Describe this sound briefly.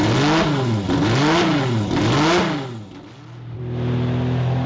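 BMW M1's straight-six race engine being blipped, about five quick revs in a row, each rising and falling in pitch.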